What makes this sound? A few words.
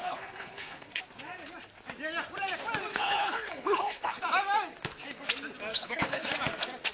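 crowd voices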